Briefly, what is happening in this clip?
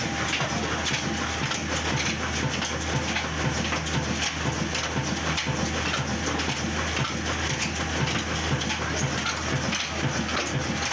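A 26 HP Ittefaq diesel engine with a heavy flywheel running steadily and driving a flat belt to a stone grain mill, heard as an even, dense clatter and hiss over a constant low throb.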